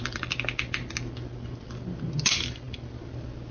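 Metal paint tube crinkling as it is wound on a metal tube-squeezing key: a quick run of small crackles and clicks, then one sharp, loud click about two seconds in.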